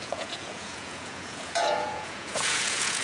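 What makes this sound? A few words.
griddle sizzle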